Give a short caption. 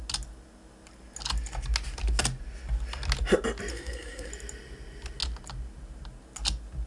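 Computer keyboard keys pressed in irregular short runs of clicks, as in entering software shortcuts, over a low steady hum.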